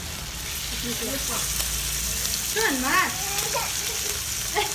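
Pork belly sizzling on a tabletop grill pan: a steady frying hiss as the meat cooks and is turned with tongs. A voice is heard briefly about three seconds in.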